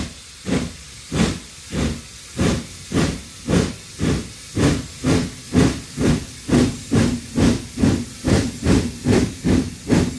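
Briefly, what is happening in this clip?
Steam locomotive starting away up a steep gradient under a steady hiss of steam.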